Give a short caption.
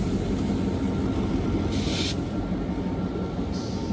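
EMD F7A diesel locomotives rolling slowly past, with a steady low diesel rumble and wheel-on-rail noise.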